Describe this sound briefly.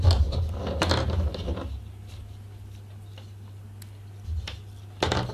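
Camera tether cords and their small discs being untangled and set down on a hard countertop.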